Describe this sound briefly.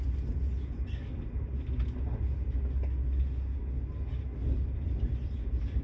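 Passenger train running at speed, heard from inside the carriage.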